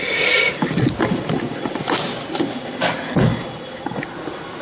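Small handling noises on a workbench: a brief rustling slide, then several light clicks and knocks, the loudest about three and a half seconds in.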